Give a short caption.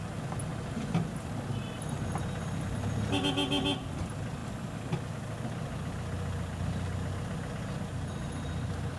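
Street traffic heard from a moving vehicle: a steady low rumble of engine and road noise.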